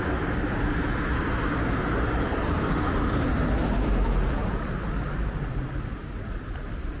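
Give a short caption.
City street traffic.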